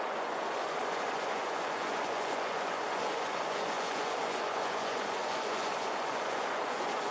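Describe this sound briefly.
DJI Spark drone's motors and propellers buzzing steadily, close up, while it hovers carrying an extra 360 camera.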